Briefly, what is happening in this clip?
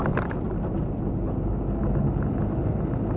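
Heavy truck's diesel engine and road noise heard inside the cab at highway speed, a steady low drone.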